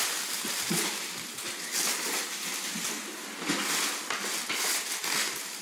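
Tissue paper crinkling and rustling as it is pulled out of a paper gift bag, coming in several uneven surges.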